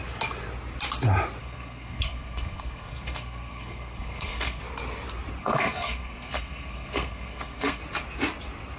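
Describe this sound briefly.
Metal spoon and chopsticks clinking and scraping against ceramic bowls and plates during a meal, in scattered, irregular clicks with a few louder knocks.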